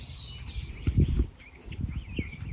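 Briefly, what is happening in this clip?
Birds chirping and singing.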